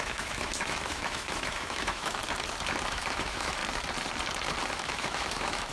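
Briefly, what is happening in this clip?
Steady rain falling, a dense, even patter of drops with a low rumble underneath.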